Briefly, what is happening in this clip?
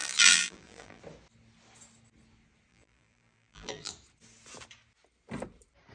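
A run of close household handling sounds: sharp clicks and knocks as a door is opened.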